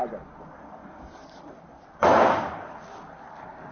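A single sudden, loud bang about two seconds in, with a short tail that dies away over about a second. Officers take it for a possible gunshot but cannot confirm it.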